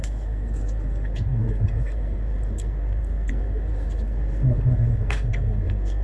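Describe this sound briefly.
Close-miked eating sounds: a person chewing roast pork and rice, with scattered small wet clicks and smacks from the mouth, over a steady low hum.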